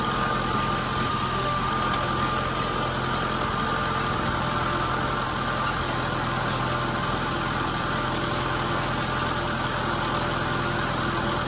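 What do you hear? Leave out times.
Farm tractor engine running steadily under load while pulling a side-delivery hay rake, heard close from the seat.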